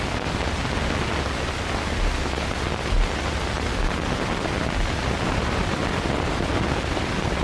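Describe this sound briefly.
Steady hiss of an early-1930s optical film soundtrack, with a low hum underneath and a few faint crackles, while no one speaks.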